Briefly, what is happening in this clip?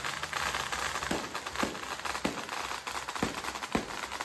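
Busy street noise over a low idling engine.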